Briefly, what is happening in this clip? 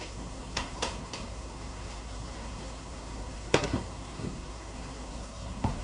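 Wooden spatula knocking and scraping against an aluminium pot as onions and ground spices are stirred in hot oil, over a low, steady frying sizzle. The knocks come at irregular times, in small clusters.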